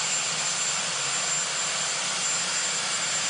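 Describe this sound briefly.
Sikorsky VH-3 Sea King (Marine One) twin turboshaft engines running steadily on the ground: an even rushing roar with a thin, high, constant turbine whine.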